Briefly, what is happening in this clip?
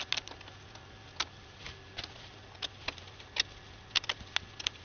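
Irregular small metallic clicks and ticks of hex keys and fittings being handled on a ball screw's steel bearing block.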